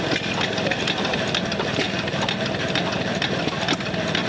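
A small home-made steam traction engine running steadily, its engine working in a fast, even rhythm.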